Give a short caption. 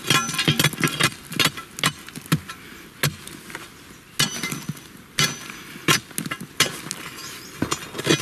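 Steel digging bar jabbed again and again into the bottom of a post hole in hard, stony ground, giving an irregular run of sharp metallic strikes and thuds.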